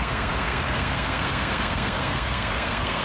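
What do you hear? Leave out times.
Road traffic on a city street.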